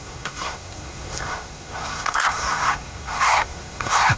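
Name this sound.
cat brushing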